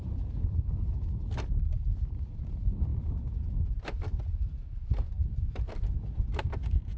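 Wind rumbling on the microphone, with several sharp plastic clicks and knocks, most of them in the second half, as the snowmobile's plastic hood is worked loose and lifted off.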